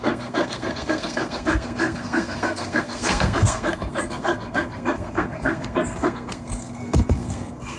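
A large dog panting steadily and quickly, about three pants a second. Two louder dull thumps come through, one about halfway and one near the end.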